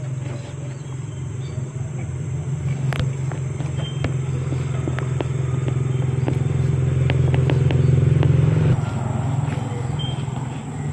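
Tabby cat purring in a low, steady rumble while licking its fur, with scattered sharp clicks. The purr grows louder, then drops off abruptly about eight and a half seconds in.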